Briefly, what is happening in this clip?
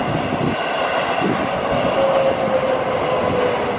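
Japanese level-crossing warning bells ringing steadily while a Keio Line commuter train passes.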